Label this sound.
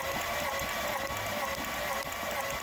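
starter motor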